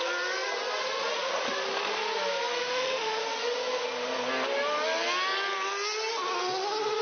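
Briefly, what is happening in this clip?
Several 2013 Formula One cars' 2.4-litre V8 engines, one after another, downshifting into a slow corner and accelerating hard out of it on a wet track. Their high engine notes overlap and rise and fall almost without a break.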